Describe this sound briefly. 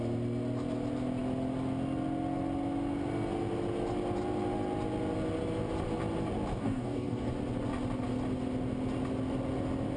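BMW E36 323ti's 2.5-litre straight-six heard from inside the cabin, pulling hard up through the gears. Its pitch climbs, drops back at each shift and climbs again.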